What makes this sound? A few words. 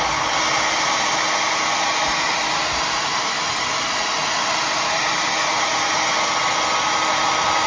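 hair dryer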